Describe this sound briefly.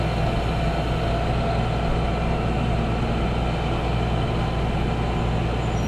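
Diesel engine of a truck-mounted crane running steadily with a low hum while it holds a locomotive tender on its slings.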